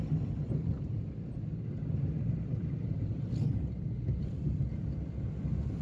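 Steady low road and engine rumble heard inside a moving car's cabin at highway speed, with a brief whoosh about three seconds in.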